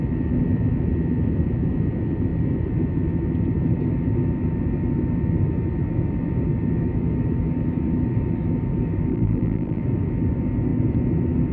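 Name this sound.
jet engine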